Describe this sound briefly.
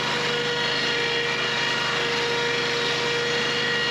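Sawmill machinery running steadily: a constant drone with a held whine.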